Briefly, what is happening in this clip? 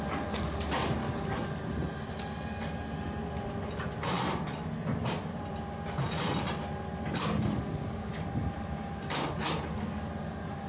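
Hitachi long-reach excavator's diesel engine running steadily while it digs, with sharp knocks and clanks from the bucket and arm.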